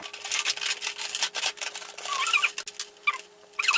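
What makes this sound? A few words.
plastic bag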